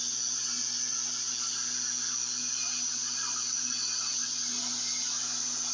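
Steady, unbroken high-pitched insect chorus over a bean field, with a low steady hum underneath.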